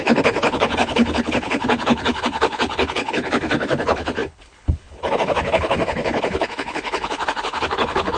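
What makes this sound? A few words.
rasp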